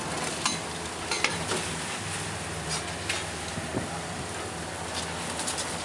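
Steady rushing noise of wind and churning wake water aboard a rescue boat under tow, with the boat's engine humming low underneath and a few short sharp knocks.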